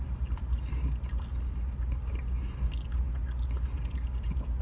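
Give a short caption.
A person chewing a soft slider burger, with faint wet mouth clicks and smacks, over a steady low hum inside a car.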